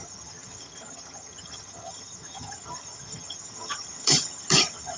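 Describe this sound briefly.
A metal spatula is clacking and scraping against an aluminium wok while pancit canton noodles are stir-fried. About a dozen sharp knocks come at uneven intervals over a faint steady hiss.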